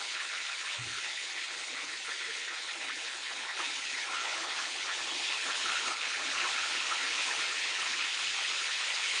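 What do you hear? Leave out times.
Fish frying in hot oil in a wok: a steady sizzle.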